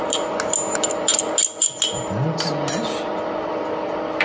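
A metal spoon clinking against a small glass bowl several times in quick succession in the first two seconds as brown sugar is knocked into a saucepan, over the steady hum of an induction hob; a brief scraping rustle near the end.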